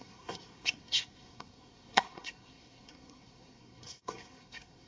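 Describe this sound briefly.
Tennis racket striking balls fed by a ball machine.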